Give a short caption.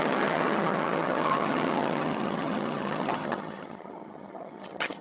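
Lada Zhiguli police car driving up and coming to a stop.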